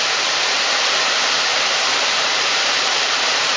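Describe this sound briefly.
Steady hiss of steam from the standing LNER A1 Pacific No. 60163 Tornado, an even rushing sound with no exhaust beats.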